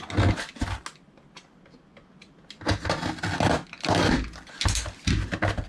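Parcel packaging being torn open and crinkled by hand: a few short tearing and rustling bursts, a pause of about two seconds, then a longer, louder run of rustling and tearing.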